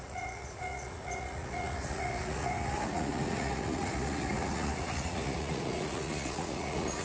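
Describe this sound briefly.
A Japanese level-crossing alarm rings in a steady, even pulse.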